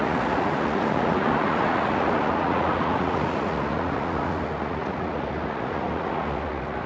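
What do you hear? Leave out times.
Steady city road traffic.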